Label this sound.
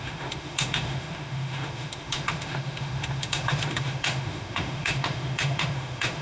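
3D pen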